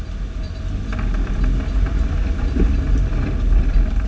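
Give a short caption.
Jeep driving a muddy, rutted dirt trail, heard through a hood-mounted camera.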